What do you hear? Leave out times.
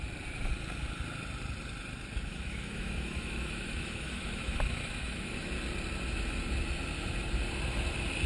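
Sport motorcycle running along at riding speed, its engine a low rumble under steady wind buffeting on the bike-mounted microphone.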